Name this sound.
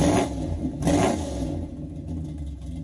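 car engine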